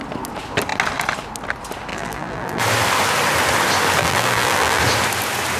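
A few light taps and knocks of flowers being beaten into fabric to release their dye. About two and a half seconds in, these cut to a steady hiss of rain.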